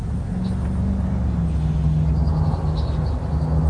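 A truck engine idling steadily with a low rumble. A few faint small clicks come about two and a half seconds in.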